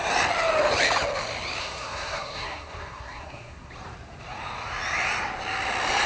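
Trugified Arrma Typhon RC car's 2150kv brushless motor and drivetrain whining as it speeds up and slows, the pitch gliding up and down, louder near the start and again near the end. Tyre noise from the rubber on concrete runs underneath.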